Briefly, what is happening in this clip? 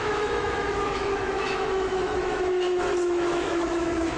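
Inside a Soviet-built 81-71 metro car: the whine of its traction motors falls steadily in pitch as the train slows, over running rumble and a few clacks from the wheels.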